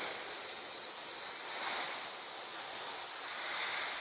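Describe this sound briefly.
Dry ice blasting gun firing compressed air and dry ice particles at a car tyre to clean it.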